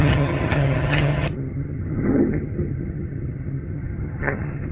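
A few light clicks and knocks of a hand tool unscrewing the oil drain plug on a 2020 Honda Civic, over a low steady rumble.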